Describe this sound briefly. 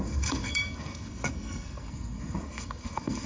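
Hoof trimming tools cutting through a donkey's thick, overgrown hoof horn.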